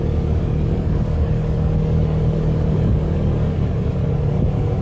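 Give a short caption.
Polaris RZR side-by-side engine running steadily while riding at cruising speed.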